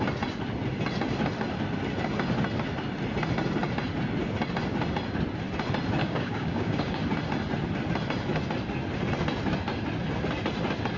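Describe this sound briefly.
Long freight train of loaded flatcars rolling past close by: a steady rumble and rattle of wheels on rail with clickety-clack over the joints.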